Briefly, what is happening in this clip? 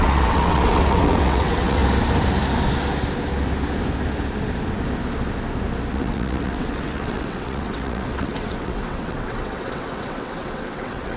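Wind buffeting the microphone and tyres hissing on wet pavement during a ride on a Kaabo Mantis King GT electric scooter, with no motor sound standing out.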